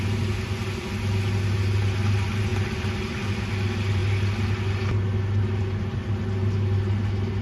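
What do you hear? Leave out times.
Steady electrical hum of a running kitchen appliance.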